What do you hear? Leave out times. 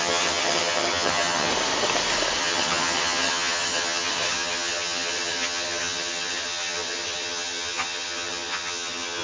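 Caustic soda (sodium hydroxide) solution fizzing and hissing steadily inside a steel seat tube as it reacts with the stuck aluminium seat post, giving off hydrogen.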